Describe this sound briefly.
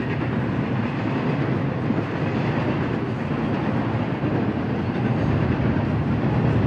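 Double-stack intermodal container cars rolling past on the rails: a steady, loud noise of steel wheels on track.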